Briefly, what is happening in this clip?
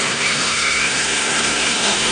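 Align T-Rex 600L Dominator electric RC helicopter running on the ground.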